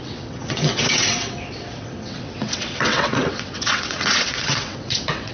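Plastic wrapping on a pack of puff pastry sheets crinkling as it is handled and snipped open with scissors, in irregular short rustles. The loudest rustle comes about a second in.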